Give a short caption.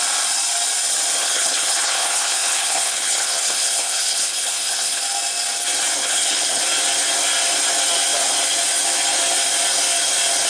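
Bench grinder's belt-sander attachment running steadily while a steel knife blade is held against the abrasive belt, grinding the blade's bevels.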